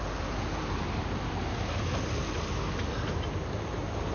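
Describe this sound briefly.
Stream water pouring over a low concrete weir into the pool below, a loud, steady rush of falling water.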